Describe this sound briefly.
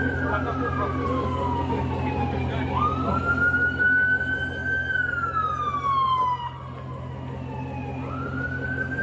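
Emergency siren in wail mode: the pitch jumps up quickly.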